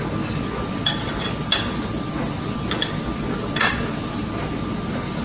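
A metal table knife clinking several times against a ceramic butter dish while scooping butter, the sharpest clink about three and a half seconds in, over a faint steady room hum.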